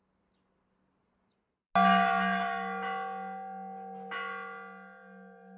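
A very old church bell, rung by hand with a rope, is struck once about one and a half seconds in. It rings on with a long, wavering hum. A second, lighter strike comes a little over two seconds later, and the ringing tails off slowly. It is heard from right beside the bell tower.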